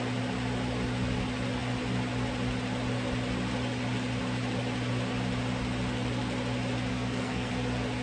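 Steady low hum with an even hiss, unchanging throughout, like a running fan or appliance motor.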